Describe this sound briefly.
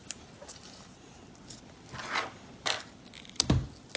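Small hard-plastic toy parts handled and pressed together.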